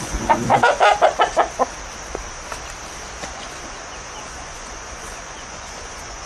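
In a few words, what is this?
rooster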